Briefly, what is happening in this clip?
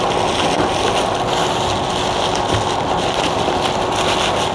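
Plastic parcel wrapping and bubble wrap crinkling and crackling as they are handled and pulled open, with a scattered run of sharp clicks and snaps.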